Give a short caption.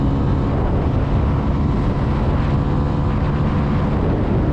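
Honda CB 250F Twister single-cylinder engine running under way, with wind rushing over the microphone. The engine note holds steady.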